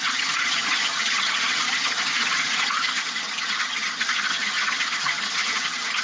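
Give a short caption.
Hot oil sizzling and crackling around whole dorado fish deep-frying in a pan: a steady hiss full of fine pops.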